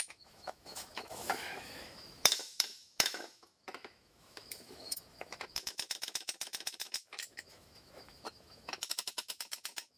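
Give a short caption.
Metal hand tools and parts clicking and knocking against a 1970s Clinton small engine's bare cylinder block.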